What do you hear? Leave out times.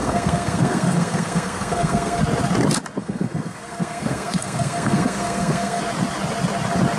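Engine of the vehicle running at low speed, a steady hum.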